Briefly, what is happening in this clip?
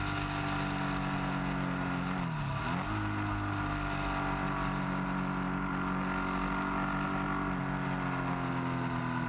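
Motorcycle engine heard from the rider's position at speed.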